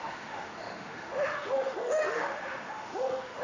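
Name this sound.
dog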